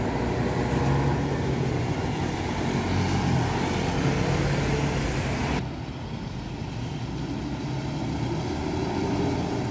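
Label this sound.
bus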